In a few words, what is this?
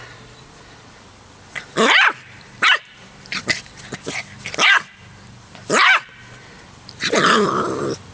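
dog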